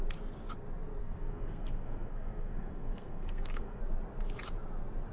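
Desert tortoise biting and chewing a prickly pear cactus pad: a series of crisp, irregularly spaced crunches.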